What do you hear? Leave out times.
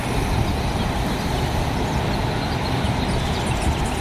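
Steady outdoor street ambience: an even background noise with a low rumble, without any distinct events.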